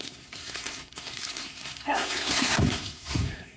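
Plastic postal mailer bag crinkling and rustling as it is handled and pulled at to get it open, with a single loud thump near three seconds in.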